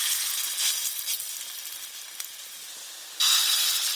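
Dollops of pointed-gourd-leaf and gram-flour batter dropped into hot mustard oil in a wok, frying with a loud sizzle. The sizzle starts sharply as the first goes in, fades gradually, then flares up again a little over three seconds in as the next one is added.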